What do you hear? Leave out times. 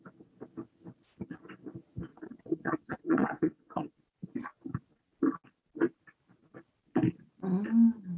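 Soundtrack of a phone video of a distant coal-mine blast, played back over a video call.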